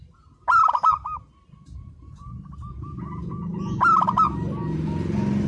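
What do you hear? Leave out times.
Zebra dove (local perkutut) cooing.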